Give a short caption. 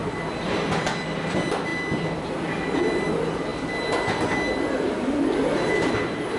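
Industrial robots spot-welding a steel car body: servo motors whining up and down in pitch as the arms move, with sharp clicks and clanks from the welding guns over a steady machine hum and a faint high tone.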